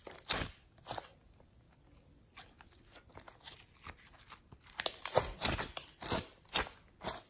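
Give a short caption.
Glitter slime handled close to the microphone: irregular sticky crackles, pops and squelches as fingers pull it out of a plastic jar and press it down, with a few sharp clicks in between.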